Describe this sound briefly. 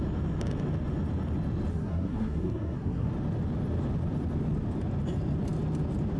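Airbus A350-900's Rolls-Royce Trent XWB engines at takeoff power, heard inside the cabin as a steady, loud, low roar through the takeoff roll and climb-out.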